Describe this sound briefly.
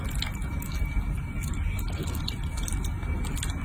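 Baby macaque chewing and smacking on soft roasted sweet potato: scattered small clicks over a steady low rumble.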